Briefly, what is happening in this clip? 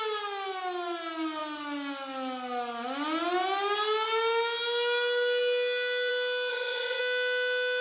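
A 120-volt Federal Signal Model 2 electromechanical siren, running on newly replaced field windings, winding up to a steady single tone.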